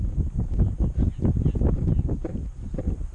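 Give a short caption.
Wind buffeting and rumbling on an action camera's microphone.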